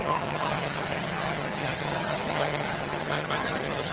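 Outdoor market hubbub: indistinct voices of stallholders and shoppers, over a steady low hum.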